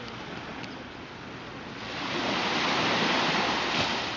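Small ocean waves breaking and washing up the sand, the hiss of the surf swelling about two seconds in and fading again near the end.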